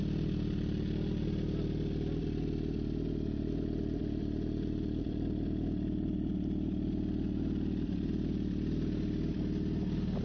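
Suzuki GSX-R1000's inline-four engine with an aftermarket Racefit exhaust, idling steadily and loudly.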